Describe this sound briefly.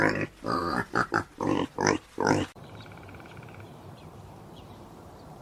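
A run of animal calls cut together.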